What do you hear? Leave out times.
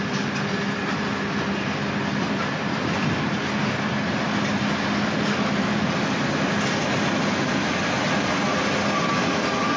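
Diesel locomotive passing slowly at close range.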